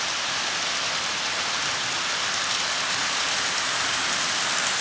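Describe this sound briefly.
HO-scale model freight trains rolling along the layout's track.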